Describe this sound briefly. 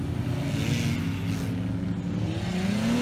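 Off-road trial 4x4's engine running hard under load, the revs rising and falling repeatedly.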